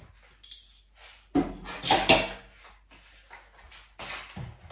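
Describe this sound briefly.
Kitchen handling sounds: a spoon and a plastic margarine tub knocked and set down on a counter.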